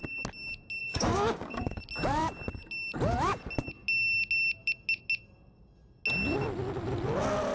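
FPV freestyle quadcopter's brushless motors (T-Motor F60, Gemfan props) whining in short throttle punches, the pitch swooping up and falling back, with loud knocks between them and a run of high beeps in the middle. Near the end a steady humming tone comes in.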